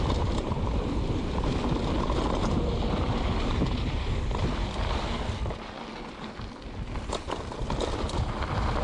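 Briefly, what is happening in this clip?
Wind buffeting the microphone and a mountain bike's tyres rumbling over a dirt trail at speed.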